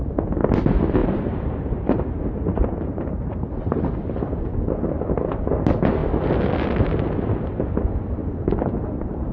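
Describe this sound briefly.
Distant fireworks and firecrackers.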